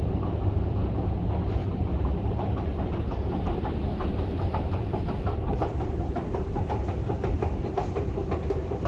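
Escalator running: a steady low rumble with fast clattering from the moving steps, the clicks growing sharper in the second half.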